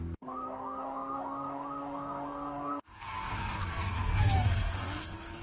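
Police car siren yelping rapidly, about three up-and-down sweeps a second, for about two and a half seconds. It cuts off abruptly and a rushing whoosh with a falling tone swells and fades out.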